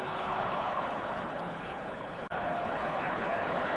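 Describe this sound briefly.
Stadium crowd noise on an old television match broadcast: a steady din of many voices.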